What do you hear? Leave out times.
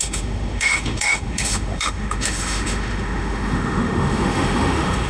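Utensils clicking and knocking in a mortar as a Thai papaya salad is pounded and mixed, in quick irregular clusters.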